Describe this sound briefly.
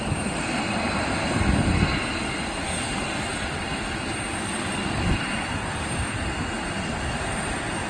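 McDonnell Douglas F-15C Eagle's twin turbofan jet engines on landing and rollout.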